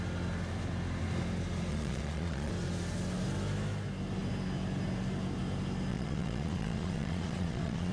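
Side-by-side UTV's engine running steadily under way, with a steady hiss over the drone. The engine note changes slightly about three seconds in.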